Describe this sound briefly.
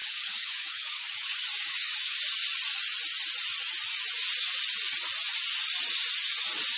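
Compressed-air spray gun spraying a coat of primer onto a motorcycle fuel tank.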